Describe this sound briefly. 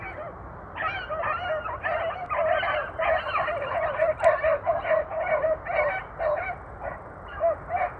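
A pack of Basset Fauve de Bretagne and beagle hounds giving tongue on a rabbit's scent.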